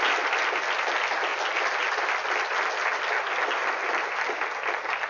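Audience applauding steadily, cut off abruptly at the end.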